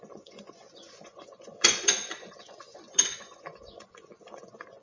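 Metal spoon knocking against an aluminium cooking pot as spice is tipped in: two sharp clinks close together about two seconds in and a third about a second later, over faint background noise.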